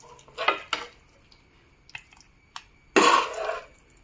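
Metal serving spoon knocking and scraping in a steel kadai while serving chicken: two clinks about a second in, a few light ticks, then a louder scrape a little after three seconds.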